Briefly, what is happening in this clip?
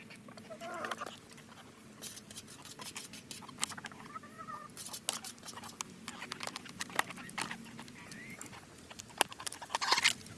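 Chickens pecking cake out of an aluminium foil pan: a steady scatter of sharp beak taps and clicks on the foil, with occasional soft clucks.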